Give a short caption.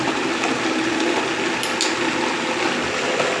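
Vitamix blender running, blending basil, pine nuts, garlic and olive oil into pesto.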